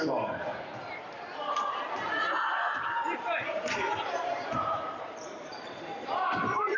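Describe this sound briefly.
Basketball being dribbled on a hardwood gym floor amid players' sneakers and spectators' voices.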